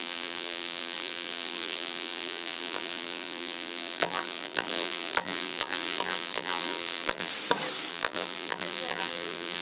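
Chopped garlic and onion sizzling in hot oil in a wok. From about four seconds in, a spatula clicks and scrapes against the pan as they are stirred.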